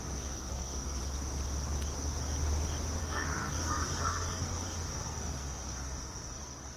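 Nature ambience: a steady high insect drone over a low hum, with a bird calling three times about halfway through. It all fades out near the end.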